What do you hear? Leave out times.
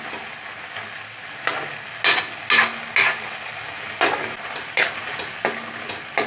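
A metal spatula stirring grated carrots in a steel pan, scraping and knocking against the pan at irregular intervals, over a faint steady sizzle of the carrots frying.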